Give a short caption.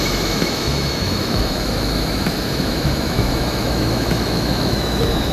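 Huina remote-control toy excavator's electric motors whining as it works on sand.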